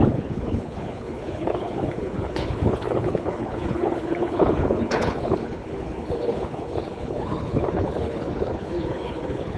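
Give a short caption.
Outdoor ambience of wind buffeting a phone microphone, with indistinct voices in the background.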